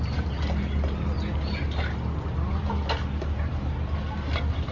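Small birds chirping intermittently, with light clicks and splashes of crab pieces being rinsed by hand in a metal basin of water.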